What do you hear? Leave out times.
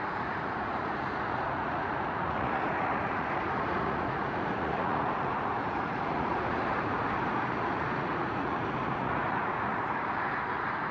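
Steady motorway traffic noise, the rush of tyres and engines on passing vehicles.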